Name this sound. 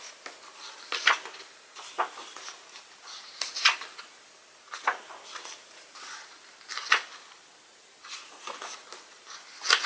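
book pages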